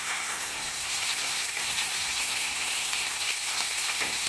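Chopped onion, green chilli and tomato sizzling steadily in hot oil in a kadhai, stirred with a steel spatula, with a faint scrape or knock of the spatula about four seconds in.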